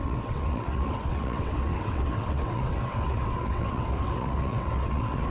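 Steady background hum and hiss of a room, a low rumble with a faint constant high tone running through it, and no distinct events.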